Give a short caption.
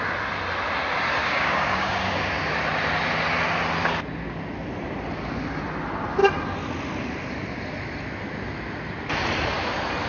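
City road traffic: a steady rush of car engine and tyre noise with a low engine hum.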